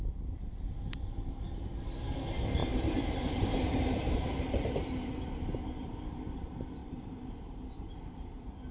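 Freightliner diesel locomotive passing: a steady engine drone over rail rumble that grows to its loudest about two and a half to three and a half seconds in, then fades as it draws away. A single sharp click sounds about half a second in.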